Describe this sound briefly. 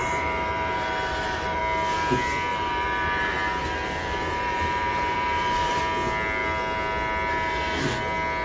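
Electric pet hair clippers running with a steady buzzing hum as they shave a Welsh Corgi's coat down close.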